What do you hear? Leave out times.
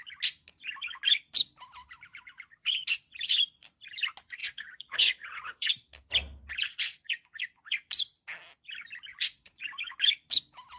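Male budgerigar warbling: a continuous stream of quick chirps, clicks and chattering notes with a few sharp, high squeaks.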